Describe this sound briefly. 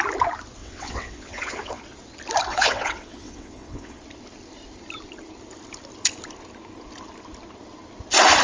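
Shallow flood water splashing and sloshing as people wade through it and plunge bamboo fish-trap baskets down into it, in irregular bursts.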